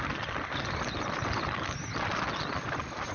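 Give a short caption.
Steady rushing road and wind noise of a vehicle travelling at highway speed on a concrete road.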